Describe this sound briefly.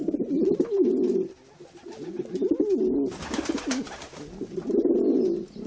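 A pigeon cooing over and over in low phrases, with a few short bursts of noise in between.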